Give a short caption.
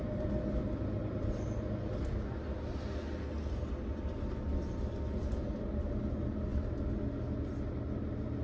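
Mercedes-Benz Citaro O530 city bus on the move, heard as a steady low rumble of engine and road noise with faint drifting tones and frequent small rattles.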